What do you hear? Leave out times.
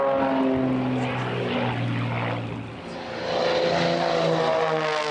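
A pair of XtremeAir XA41 aerobatic planes flying in formation, their propeller-driven piston engines droning loudly.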